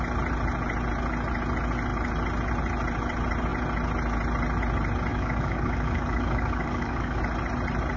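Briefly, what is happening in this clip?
DAF XF 460 tractor unit's 12.9-litre PACCAR MX six-cylinder diesel idling steadily.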